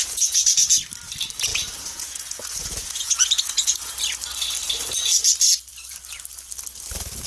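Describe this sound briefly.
Budgerigars chattering and chirping while they feed at a seed dish, mixed with many quick small clicks of seeds being husked. A few dull low thumps stand out now and then.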